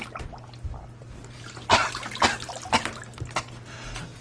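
Water splashing and dripping, uneven, with sharper splashes about two seconds in and again near the end, over a low steady hum.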